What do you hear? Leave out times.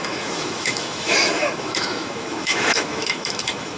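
Small, irregular metal clicks and ticks as a precision bit driver turns and seats on the screws of a folding knife during reassembly.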